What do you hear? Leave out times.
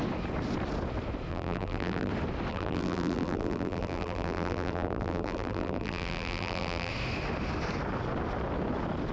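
Wind rushing over the microphone of a moving motorbike, a loud steady rush.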